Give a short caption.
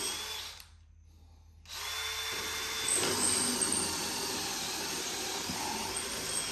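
DeWalt cordless drill boring out a broken-off bolt: a couple of short trigger bursts.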